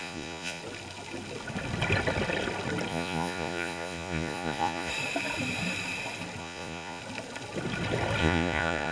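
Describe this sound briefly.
Scuba diver breathing underwater through a regulator.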